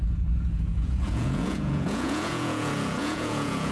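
Pickup truck's V8 with Holley Sniper fuel injection and open exhaust cutouts, running at a low rumble, then revving hard under full-throttle acceleration from about a second in. The pitch climbs, dips and climbs again as it pulls, and eases off near the end.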